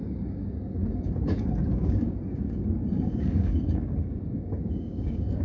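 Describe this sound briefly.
An articulated low-floor tram passing close by on the loop track.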